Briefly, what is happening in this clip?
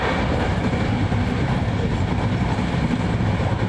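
A passenger train coach running at speed, heard from inside the carriage: a steady rumble of the wheels on the rails with a constant low hum.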